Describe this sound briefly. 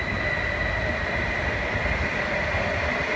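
Stadler FLIRT 3 electric multiple unit passing close at speed: steady rolling rumble of wheels on rail.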